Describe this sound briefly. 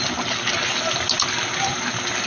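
Meat and vegetables simmering in sauce in a wide steel wok: a steady, soft bubbling hiss.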